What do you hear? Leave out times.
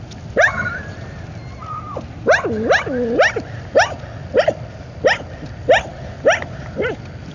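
A dog barking repeatedly in short, sharp barks.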